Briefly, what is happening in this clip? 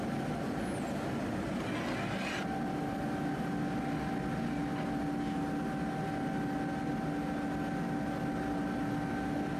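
Steady roar of a gas-fired glassblowing furnace and glory hole.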